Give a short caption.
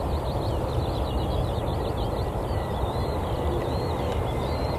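Small birds chirping continuously over a steady low rumble.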